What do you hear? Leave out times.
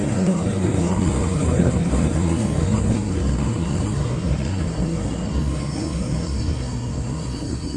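Running noise inside the motor car of an EN57 electric multiple unit: a steady rumble of wheels on rail with the low hum of the traction motors.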